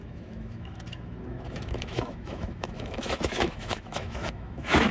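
Small metal parts clicking and scraping as a metal Romex cable connector is handled at a fan motor's junction box, with a louder brief rub near the end, over a low steady rumble.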